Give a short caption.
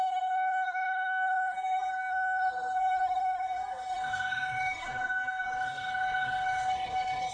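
Federal Signal 2001-SRN outdoor warning siren sounding a steady tone during a routine monthly test.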